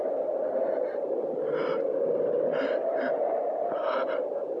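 A steady droning hum from the film's soundtrack, with a few short breathy gasps over it about two, three and four seconds in.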